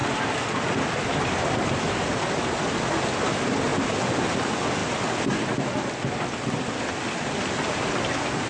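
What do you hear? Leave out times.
Hail and heavy rain pelting down on parked cars and pavement: a dense, steady clatter of small impacts, with a few louder sharp hits now and then.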